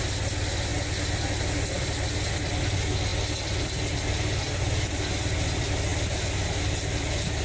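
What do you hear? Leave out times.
Hammer mill running steadily, a constant machine drone with faint steady tones.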